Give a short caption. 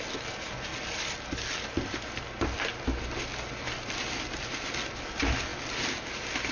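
Plastic film wrapping crinkling as it is handled and pulled off the parts of a pet drinking fountain, with a few sharper crackles.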